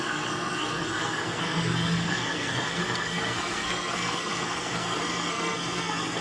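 Electric mixer running steadily, its motor humming as the beaters whip chocolate buttercream frosting.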